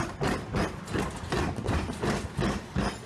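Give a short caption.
Rhythmic clatter of a Siemens Combino tram's wheels banging over the tram-railway diamond crossing.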